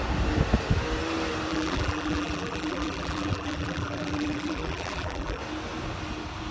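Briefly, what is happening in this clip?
Manitou MLT 840 telehandler's diesel engine running with a steady whine while the hydraulic boom lowers the bucket to the ground and lifts it again.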